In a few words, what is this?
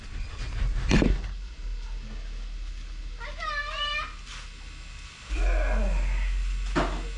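animal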